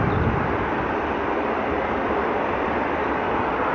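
Twin-engine jet airliner's engines running as it turns onto the runway: a steady, even rushing noise, with a few low thumps near the start.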